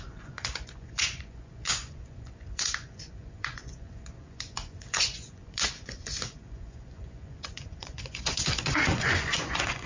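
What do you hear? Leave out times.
Sharp plastic clicks and taps from handling a new Apple Pencil, about nine separate clicks spaced irregularly.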